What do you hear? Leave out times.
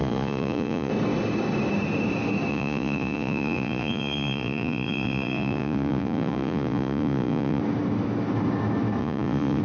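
AnsaldoBreda P2550 light-rail train pulling into a station and braking to a stop. Its electric drive whines, falling in pitch as it slows, and the wheels squeal high briefly near the stop, after which a steady hum stays.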